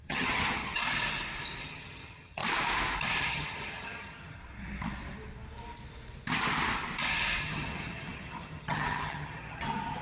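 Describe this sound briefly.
A frontenis rally.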